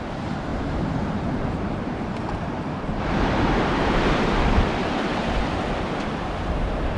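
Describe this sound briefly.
Ocean surf breaking and washing up the beach, with wind on the microphone.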